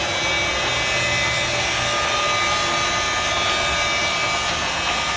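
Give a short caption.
Small cheap robot vacuum cleaner running on its own on a hard tile floor: the steady buzzing hum of its small motors.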